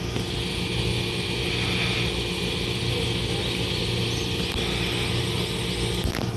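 Steady low hum of a stationary electric train's onboard equipment, with a high insect buzz over it. A sharp click about four and a half seconds in and a short clatter of clicks near the end stand out as the loudest sounds.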